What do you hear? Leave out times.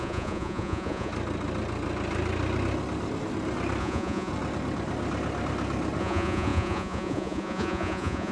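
Diesel tractor engine running steadily, heard from the driver's seat as the tractor drives.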